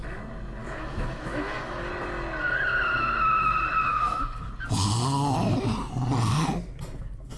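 Car driving off with tyres squealing in a long falling whine, then a loud voice crying out about four and a half seconds in and again briefly a moment later.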